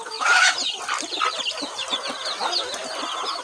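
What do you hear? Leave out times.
A flock of chickens clucking, over many rapid, high peeping calls from young chicks.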